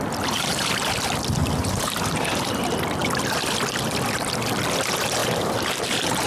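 Knee-deep floodwater sloshing and splashing irregularly around a bicycle and a person's legs as they wade back through it.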